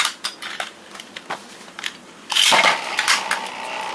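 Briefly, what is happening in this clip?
Beyblade metal spinning tops (Burn Phoenix 135MS and Quetzalcoatl 90RF) being handled, with scattered plastic and metal clicks.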